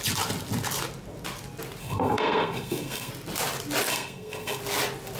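Cling film being pulled off its roll and spread over a wooden cutting board: a run of short crackling, rustling pulls, with one sharp knock about two and a half seconds in.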